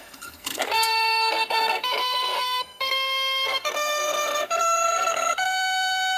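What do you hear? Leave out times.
A hacked inkjet printer's mechanism clattering.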